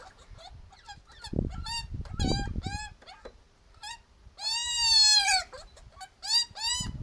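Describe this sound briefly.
Australian magpie fledglings giving loud, repeated begging calls: nasal, bleating squawks that rise and fall in pitch, often several in quick succession.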